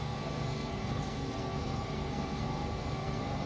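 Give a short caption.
Seypa 92 PMC paper guillotine running idle with a steady motor hum, between cuts.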